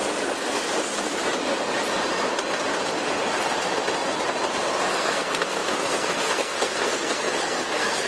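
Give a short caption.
Freight train of tank cars and boxcars rolling past at speed close by, its wheels running steadily over the rails.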